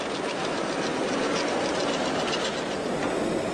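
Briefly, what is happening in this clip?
Radio-controlled 1:8 scale construction models working: a steady mechanical running noise from the RC excavator and Cat D250E articulated dump truck.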